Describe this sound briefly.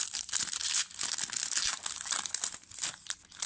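Wrapper of a trading-card pack being torn open and crumpled by hand.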